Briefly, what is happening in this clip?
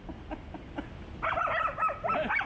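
Puppies yapping in quick runs of short, high barks.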